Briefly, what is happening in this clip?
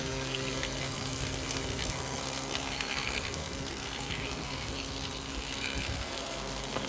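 Combination woodworking machine running steadily while a board is fed through its planer, the electric motor humming under the rushing noise of the cutterhead taking wood off. The cutting noise grows brighter a few times as the board bites.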